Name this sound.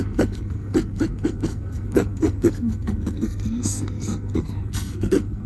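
pen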